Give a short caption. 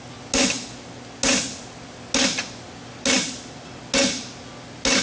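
A hammer strikes a handled fuller set into a red-hot steel draft horseshoe on an anvil, creasing the nail groove into the shoe.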